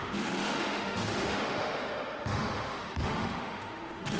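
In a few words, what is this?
basketball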